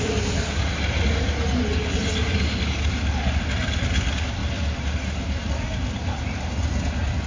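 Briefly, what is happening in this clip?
Diesel locomotive hauling a string of wagons running away along the track: a steady low engine rumble that slowly fades.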